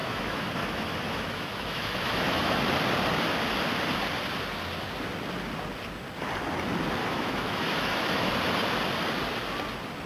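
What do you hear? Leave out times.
Small surf waves breaking and washing up on a sandy beach.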